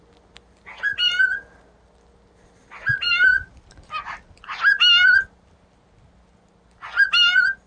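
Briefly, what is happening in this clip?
Male cockatiel calling.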